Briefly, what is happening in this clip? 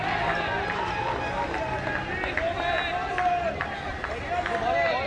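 Several people's voices calling out and talking over one another, with a light murmur of more voices behind.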